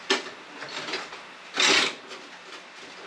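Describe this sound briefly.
Hand tool scraping and rubbing against car-body sheet metal in short, irregular strokes.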